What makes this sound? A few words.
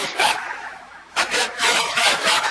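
male voice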